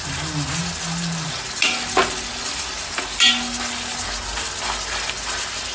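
Fish fillet frying in oil in an aluminium pan, sizzling steadily, while a wooden spatula scrapes and spreads masala paste over it. The spatula knocks sharply against the pan three times, around one and a half and three seconds in, and the loudest knock leaves a short metallic ring.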